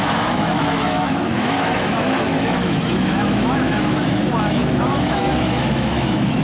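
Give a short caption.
Dirt-track open-wheel modified race cars' V8 engines running at speed around the oval, a continuous loud engine note that rises and falls as the cars go through the turns.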